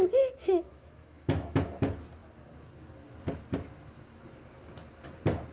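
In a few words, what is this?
knock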